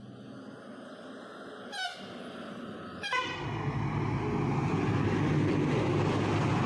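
Two short horn blasts, the second louder, from trucks coming up to a hairpin bend. After the second blast the heavy diesel engine noise of the trucks grows steadily louder as they round the bend and approach.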